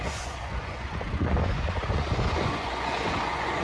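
Motor vehicle running with a steady low rumble and rushing noise.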